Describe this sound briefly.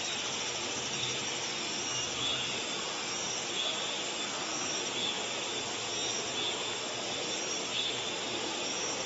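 Steady high-pitched chorus of insects, with a regular pulsing running through it.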